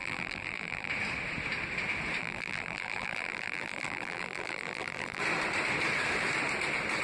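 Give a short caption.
Eight-car R160A subway train running past on an elevated track.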